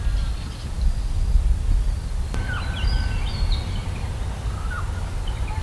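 Low, gusty rumble of wind on the microphone, with birds chirping and whistling short notes over it from about two and a half seconds in.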